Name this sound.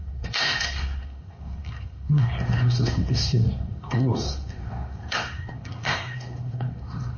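drain plug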